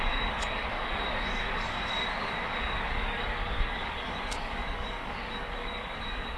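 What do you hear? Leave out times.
Boeing 767-300's twin turbofan engines running at taxi thrust, a steady high whine over a rushing rumble.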